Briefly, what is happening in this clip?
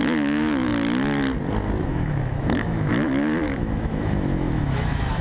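Suzuki motocross dirt bike engine revving hard and backing off over and over as the bike is ridden around the track, its pitch climbing on the straights and dropping into the turns.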